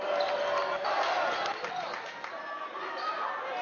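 Basketball bouncing on a hardwood gym floor during play, with repeated sharp impacts, amid voices and shouts from the crowd and players.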